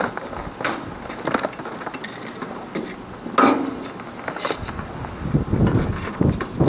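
Metal tongs clinking and scraping in an offset smoker's steel firebox as charcoal is put on the fire, with scattered small clicks and rustles and one sharp clank about three seconds in.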